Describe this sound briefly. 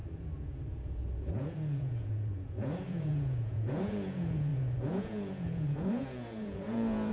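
Opel Ascona 400 rally car's four-cylinder engine driven hard on a rally stage, heard from inside the car.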